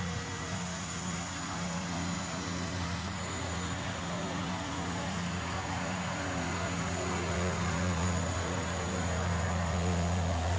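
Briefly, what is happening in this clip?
Single-engine turboprop jump plane taxiing closer on grass, a steady turbine whine over the low propeller drone. It grows gradually louder as the plane approaches.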